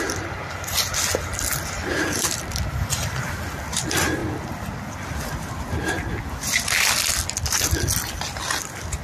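Rustling and crackling of cut leafy branches and twigs, irregular, as someone moves through them, with a busier spell of crackling about six and a half seconds in. No chainsaw is running.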